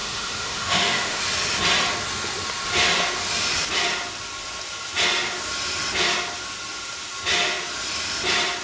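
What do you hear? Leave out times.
Stroudley Terrier steam tank locomotive standing in steam, with a loud steady hiss of escaping steam.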